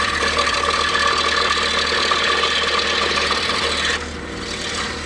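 Scroll saw with a number 3 reverse-tooth blade cutting through a small wooden track piece: a steady sawing rasp over the motor's low hum. About four seconds in the cutting sound drops and the saw runs on more quietly.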